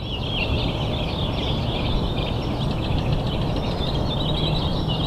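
Several songbirds chirping and singing at once, a continuous busy chatter of quick high notes, over a steady low rumble of outdoor background noise.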